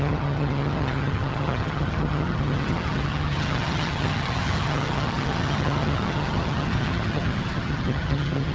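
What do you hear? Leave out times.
Tow vehicle's engine running steadily as it hauls an empty boat trailer out of the shallows and up the sand, with wind blowing across the microphone and water washing around the trailer.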